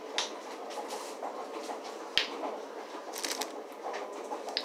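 Handling sounds as candy and its wrapper are picked up and handled: scattered small clicks and light rustling. There is a sharper click about two and a half seconds in and a quick run of clicks about a second later.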